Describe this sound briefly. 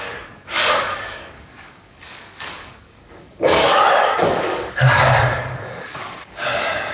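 A man breathing hard through weighted pull-ups.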